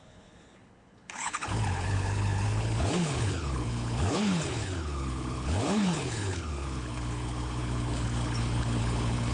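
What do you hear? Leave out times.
Honda CB400SF Hyper VTEC Revo's inline-four on its stock exhaust: after a few clicks.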